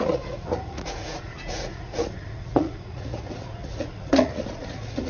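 Several light knocks and clicks at irregular intervals over a steady low hum.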